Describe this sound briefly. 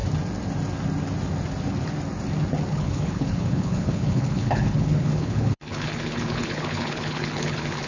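Thick tomato and plum chutney sizzling faintly in a nonstick wok over a gas burner, almost cooked down.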